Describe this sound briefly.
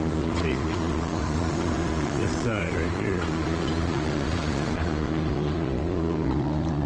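An engine runs steadily below, a low even hum that holds through the whole stretch.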